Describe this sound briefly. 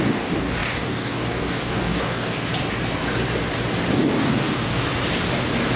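Electric fish scaler working over a large fish.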